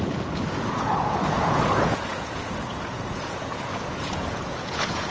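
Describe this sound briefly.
Wind buffeting the camcorder's microphone.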